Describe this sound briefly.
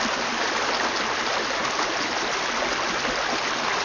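Steady, even hiss of flowing water, with no distinct events.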